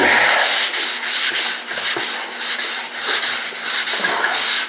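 220-grit sandpaper on a firm sanding block rubbing back and forth over a primed fiberglass part. It makes a steady scratchy hiss in quick, even strokes, several a second.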